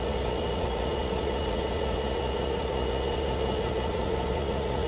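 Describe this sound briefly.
EMD 12-710G3C-EC twelve-cylinder two-stroke diesel prime mover of an F59PHI locomotive idling, a steady low beat under a steady whine.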